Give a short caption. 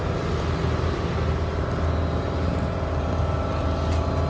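A steady mechanical hum, a low drone with several steady tones over it, like an engine or machine running.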